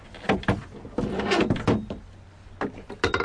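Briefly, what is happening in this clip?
Several knocks and clunks of a landing net and gear against a fiberglass boat deck as the net is picked up and handled, over a steady low hum.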